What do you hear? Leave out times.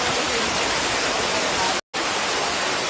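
Floodwater rushing down a flooded street after heavy rain.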